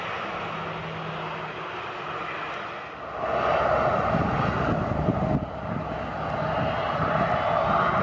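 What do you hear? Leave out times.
Jet engines of a Boeing 737-800 (CFM56-7B) running as the airliner taxis, a steady jet roar.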